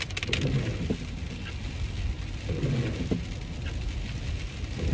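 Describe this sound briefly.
Inside a car driving in the rain: steady low road rumble and the hiss of rain on the car.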